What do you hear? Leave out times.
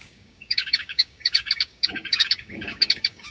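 Bulbul alarm calls: rapid, repeated chirps in a near-continuous chatter.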